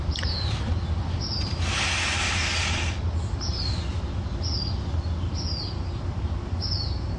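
A small bird calling: about six short, high chirps that fall in pitch, roughly one a second, over a low steady background rumble. A brief hiss of about a second comes in about two seconds in.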